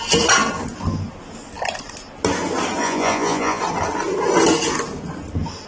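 A metal ladle stirring thick rice kheer in a metal pot, scraping along the bottom and sides, with a sharp clink against the pot about two seconds in and another near the end.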